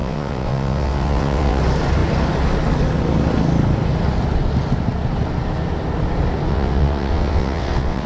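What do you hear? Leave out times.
Motorcycle engine running steadily while riding, mixed with wind rushing over the microphone.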